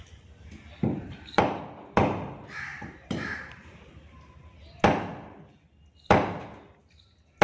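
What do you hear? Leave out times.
Heavy cleaver chopping cow trotter bones on a wooden log block.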